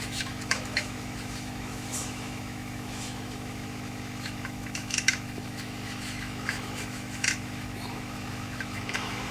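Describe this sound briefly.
Steady low electrical hum with a handful of faint, light clicks and taps as a soldering iron works components on a laptop motherboard.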